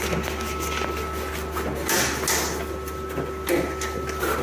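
Handling sounds while threading label stock through a label finisher's rollers: a few short paper rustles and light knocks on the metal roller bars, the loudest about two seconds in. Under them runs the steady hum of the running machine.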